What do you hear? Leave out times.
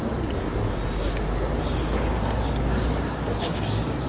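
Kittens and a cat crunching dry kibble: faint, scattered crunching clicks over a steady background hum.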